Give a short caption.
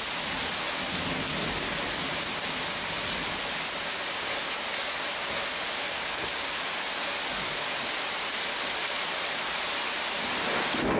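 Heavy rain pouring down steadily, with low rumbles swelling up several times.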